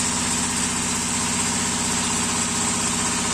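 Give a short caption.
A river boat's engine running steadily: a loud, even hum with no change in speed.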